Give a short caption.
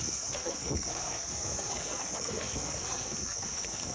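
Strong wind rushing over the microphone, with a steady high hiss behind it.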